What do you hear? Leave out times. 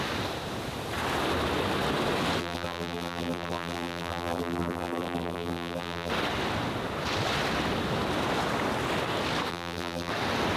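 Ocean waves washing onto a sandy shore.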